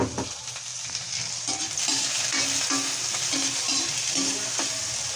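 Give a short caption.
Garlic and sliced onions sizzling in hot oil in a metal wok.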